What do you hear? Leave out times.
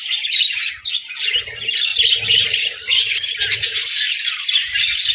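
A flock of budgerigars chirping and chattering without pause, with occasional soft low knocks underneath.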